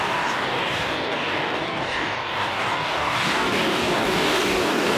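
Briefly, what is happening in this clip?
The Shockwave jet truck's three jet engines running at full power on a speed run, afterburners lit.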